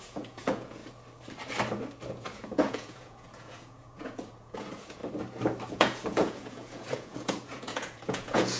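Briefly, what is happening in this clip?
A cardboard toy box being opened by hand: the flap is pulled open and the box is handled, with irregular knocks and scraping and rustling of cardboard and its plastic window.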